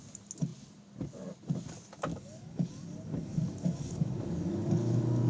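Performance-tuned 2013 Chevrolet Volt accelerating hard from a near stop. A steady low drivetrain hum builds and gets louder from about three and a half seconds in as speed climbs, with scattered light clicks and knocks before it.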